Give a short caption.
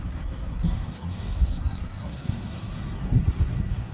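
About four short hissing spurts from a spray nozzle aimed at a lawn tractor carburetor during cleaning, over a steady low rumble of wind on the microphone.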